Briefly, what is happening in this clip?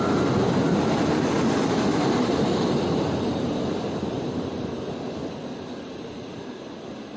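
New York City subway rail adhesion train rolling past the platform on steel wheels.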